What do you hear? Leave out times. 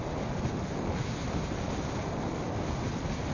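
Steady rush of airflow buffeting the microphone of a hang glider in flight.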